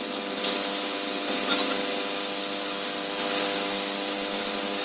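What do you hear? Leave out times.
Hot air rework station blower running steadily, a hum with a hiss on top, with a few light clicks as the circuit board is handled.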